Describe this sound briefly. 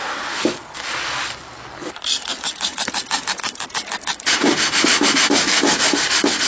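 Scrubbing the burnt, foam-covered bottom of a stainless steel pot: a sponge rubbing first.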